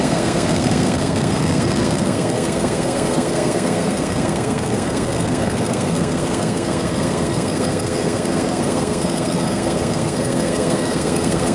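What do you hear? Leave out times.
Bell 206 JetRanger helicopter in flight, heard from inside the cabin with the doors off. Its single Allison 250 turbine and rotor make a steady noise under wind rush, with a thin high turbine whine.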